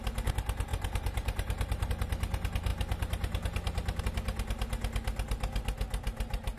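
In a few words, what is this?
tractor engine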